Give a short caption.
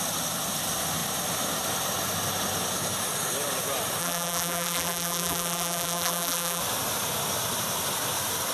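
Tractor engine under load driving a tractor-mounted sugarcane harvester attachment as it cuts cane.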